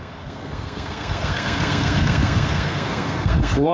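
A motor vehicle passing, a rushing noise with a low rumble that swells up over about a second and holds, before a man's voice starts near the end.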